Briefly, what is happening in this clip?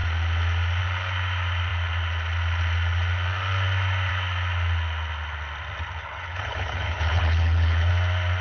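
Rotax Mini Max kart's two-stroke engine running on track.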